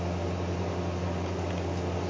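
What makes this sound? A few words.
TIG welder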